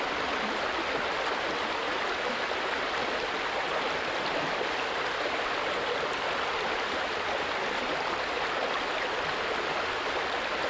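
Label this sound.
water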